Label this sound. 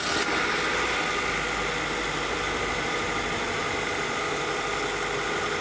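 car engine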